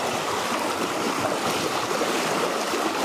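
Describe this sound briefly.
Strong, fast river current rushing: a loud, steady rush of water.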